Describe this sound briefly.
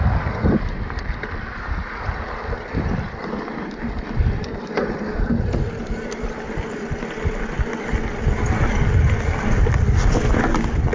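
Electric mountain bike rolling over loose gravel and cinders: steady tyre crunch and rattle of the bike, with wind buffeting the action-camera microphone. There are a few sharp knocks from bumps along the way.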